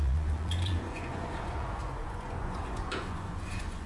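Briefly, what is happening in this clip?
Scattered light clicks and taps of hand tools working on a dirt bike's lower engine.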